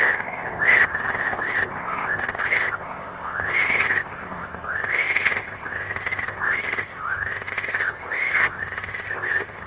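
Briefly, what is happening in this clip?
Frogs croaking.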